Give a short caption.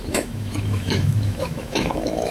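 Close-miked chewing of tuna sushi: wet, sticky mouth sounds with many quick clicks and smacks, over a faint steady hum.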